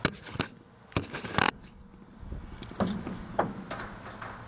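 Wind buffeting the microphone in a steady low rumble, with a string of sharp knocks and a scrape as a tool is worked at an air-conditioner condenser's electrical service panel.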